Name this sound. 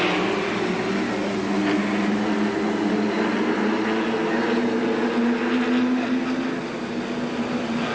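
race car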